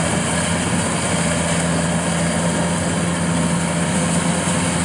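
Kubota DC-series rice combine harvester running steadily while cutting and threshing lodged rice: a constant engine and machinery drone with a steady low hum.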